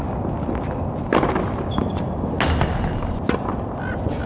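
Tennis ball being struck by rackets and bouncing on a hard court during a baseline rally: three sharp pops, roughly a second apart.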